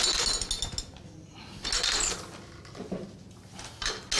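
Small Boston tabletop platen press worked by its hand lever, its metal linkage rattling and clattering as the inked rollers run over the disc and the platen closes on the paper to pull a test print. Three short bursts of clatter come at the start, about two seconds in and near the end.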